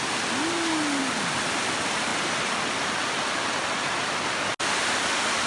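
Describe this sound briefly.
Awamata Falls, a steady rush of white water sliding and churning down a wide cascade of sloping rock slabs.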